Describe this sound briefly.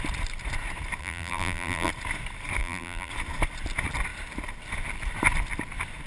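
Mountain bike ridden fast down a dirt singletrack: wind buffeting the GoPro microphone, with tyre noise and frequent rattles and clicks from the bike over bumps and roots.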